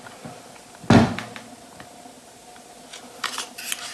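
A single heavy thunk about a second in: the cast-iron Grundfos circulator pump body is set down on a wooden tabletop. A few faint clicks of handled parts follow near the end.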